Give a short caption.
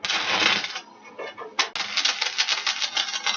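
Stick-welding arc from a 1/8-inch 7018 electrode at about 126 amps.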